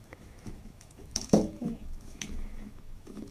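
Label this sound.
knife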